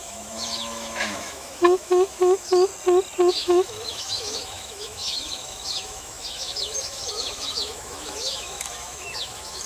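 Greater coucal calling: a quick series of seven deep, even hoots about two seconds in, followed by softer hoots for several seconds. Small birds chirp in the background.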